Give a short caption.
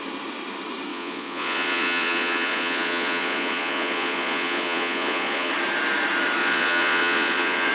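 First-generation Xiaomi Mi Robot Vacuum running its suction fan in Quiet mode.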